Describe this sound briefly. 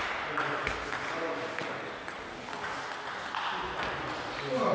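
Table tennis ball clicking off bats and the table in quick, irregular strings of rallies, with pauses between points.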